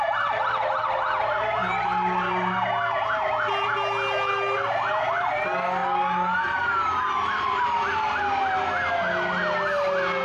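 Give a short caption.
Sirens of several fire engines passing in convoy, overlapping: slow rising-and-falling wails, fast warbling yelps and stepped two-tone hi-lo patterns sounding at once.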